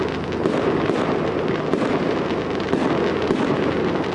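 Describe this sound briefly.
Aerial fireworks display.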